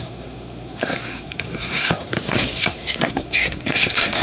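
Paper page of a picture book being handled and turned: a string of soft rustles and crinkles, the loudest crinkle near the end as the page is flipped over.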